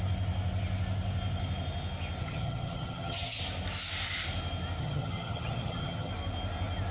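Diesel locomotive engine running at idle with a steady, pulsing low drone. About halfway through come two short, sharp hisses of air, one right after the other.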